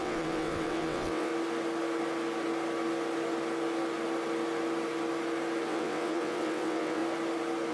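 Steady electrical hum made of a few constant tones over an even background hiss, with no distinct events; a faint low rumble drops away about a second in.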